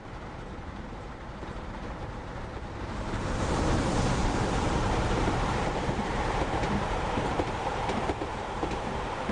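Model railway trains running past close by: the wheels of the locomotives and coaches rumble steadily on the track with occasional clicks. The rumble grows louder about three and a half seconds in as the Pullman coaches pass nearest.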